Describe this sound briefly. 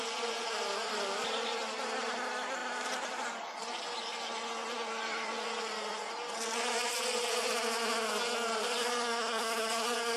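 Honeybees buzzing.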